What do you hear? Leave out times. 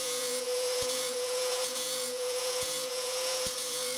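Electric angle grinder running at a steady whine while its grinding disc grinds the cutting edge of a steel mower blade, with a continuous scraping hiss of abrasive on metal as the edge is sharpened.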